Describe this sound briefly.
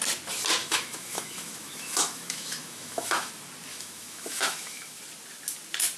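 Tarot cards (a Wheel of the Year tarot deck) being shuffled by hand, with quick runs of crisp card-edge clicks that are densest through the first two thirds.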